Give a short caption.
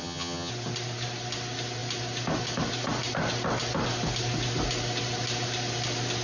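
The electric drive motor of a 1935 South Bend lathe runs with a steady hum, powered for the first time after rewiring.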